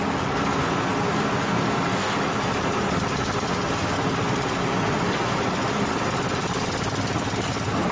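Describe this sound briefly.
Concrete mixer with pump running steadily: a loud, even machine noise with a constant hum.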